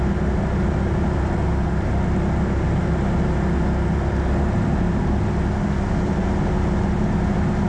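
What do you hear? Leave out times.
Can-Am Outlander ATV engine running steadily as the ATV is ridden.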